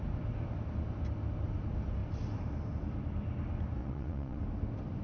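Steady low rumble of a car in motion heard from inside the cabin: engine and road noise with a faint hiss above it.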